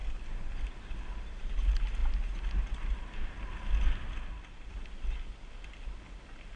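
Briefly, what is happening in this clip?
Wind buffeting a helmet-mounted action camera's microphone while a mountain bike descends a dirt forest trail, with scattered small clicks and rattles from the bike over the ground.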